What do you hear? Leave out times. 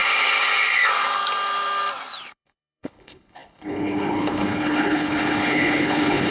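Optimum metal lathe running while drills are fed into hard steel in its chuck.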